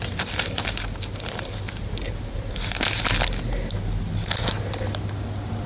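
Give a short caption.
Washi tape peeling and tearing as it is handled, with scattered short crinkles and clicks as it is wrapped and pressed onto a decorative egg.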